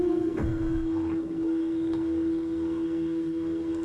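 A faint steady hum at a single pitch, carried on a video-call audio line, with a brief soft noise about half a second in.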